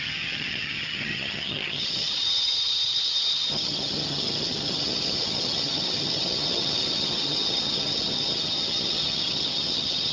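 Zip-line trolley pulleys running along the steel cable: a steady high-pitched whir over rushing wind, growing fuller and slightly louder about one and a half seconds in.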